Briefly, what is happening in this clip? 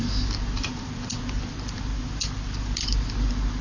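Small sharp clicks of tweezers and a screwdriver tip against the small plastic parts of a webcam's lens housing being taken apart, scattered and irregular.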